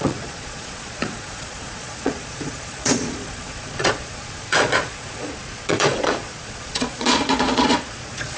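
Irregular metallic clinks and scrapes of tongs and a spatula against a steel wok and plates while carrots are stir-fried. The clinks come a second or so apart, then crowd into a busier run of scraping and stirring about five and a half to seven and a half seconds in.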